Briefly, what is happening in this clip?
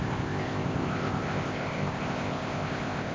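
Steady loud rumbling din of a small caterpillar kiddie coaster train running around its track, in a noisy indoor fairground.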